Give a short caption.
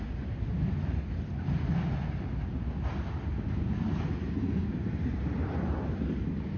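Norfolk Southern freight train's cars rolling past: a steady, loud rumble of steel wheels on rail, with scattered clanks.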